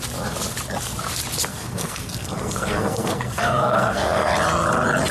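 Red Boston terrier puppies play-growling as they tug together on a chew ring. The growling builds through the middle, is loudest for about two seconds, then stops, with a sharp click just after.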